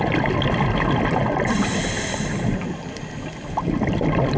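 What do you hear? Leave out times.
Scuba regulator breathing underwater: exhaled air bubbling and gurgling out in long rushes.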